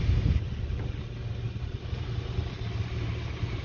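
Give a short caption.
1966 Ford pickup's engine idling steadily.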